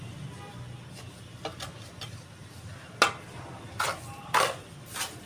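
Mason's steel trowel scraping and scooping cement mortar in a mortar pan: a handful of short scrapes and clinks, the sharpest about three seconds in and the longest a little after four and a half seconds.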